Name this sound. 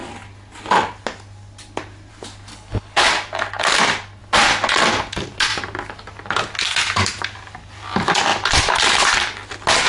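plastic egg tray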